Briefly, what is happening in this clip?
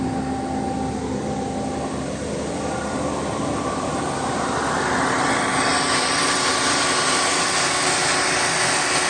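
Sany crane's engine and air-conditioning compressor running steadily: a continuous machine hum with several held tones.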